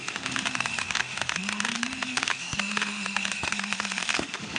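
Aerial fireworks popping and crackling in quick succession, with a few louder cracks. A low held pitched tone sounds under the first four seconds, moving up and down in steps.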